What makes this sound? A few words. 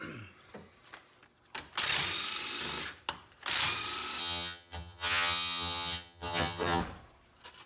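cordless drill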